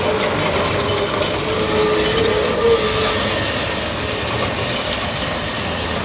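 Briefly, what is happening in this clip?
An old Riga-built street tram running past on its rails, with a steady rumble of wheels and running gear.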